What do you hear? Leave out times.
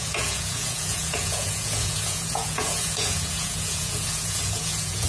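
Chicken and mixed vegetables sizzling in a nonstick frying pan while being stirred with a wooden spatula, which knocks and scrapes against the pan with scattered irregular clicks.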